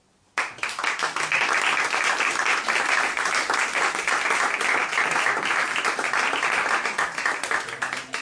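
Applause from a small audience of a few dozen people clapping, starting suddenly just under half a second in after the last piano note has died away, and easing slightly near the end.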